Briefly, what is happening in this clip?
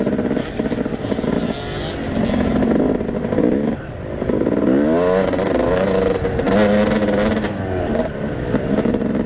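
Motocross bike engine being ridden, revving up and dropping back again and again, its pitch rising and falling with the throttle and gear changes, picked up by a camera on the rider's helmet.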